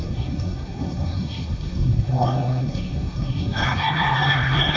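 A faint rooster crow, one drawn-out call about three and a half seconds in, over quiet outdoor background.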